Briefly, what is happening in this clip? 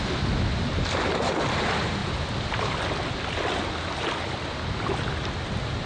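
Splashing in shallow river water.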